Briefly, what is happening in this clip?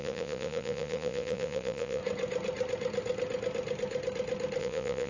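Güldner Lanova GL7 diesel engine of an 80-year-old prototype tractor running steadily at idle after being revived from long standing. It has an even, rapid beat over a steady hum.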